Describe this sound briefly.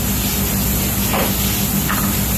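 Steady low electrical hum and hiss.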